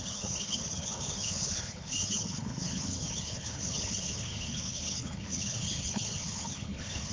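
Small electric motor and gear drive of a WPL 1/16 Toyota Hilux RC truck whining in stretches with short breaks as it is throttled over rough ground, over a steady low rumble.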